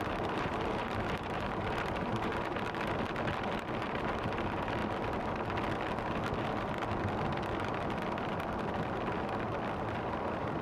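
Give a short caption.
Steady noise of heavy rain and wet-road driving heard from inside a moving car: rain on the car's body and windshield and tyres on the flooded road.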